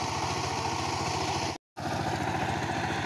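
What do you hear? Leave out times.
Two-wheel power tiller's single-cylinder diesel engine running steadily under load as its rotary blades churn stubble field soil.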